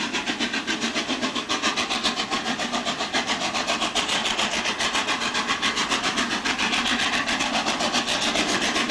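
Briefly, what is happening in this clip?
Three-cylinder Peppercorn A1 Pacific steam locomotive 60613 Tornado working hard up a bank with a train, its rapid, even exhaust beats growing steadily louder as it approaches.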